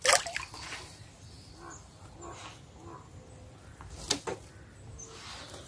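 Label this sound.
handling noise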